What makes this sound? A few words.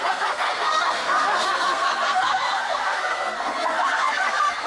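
laughter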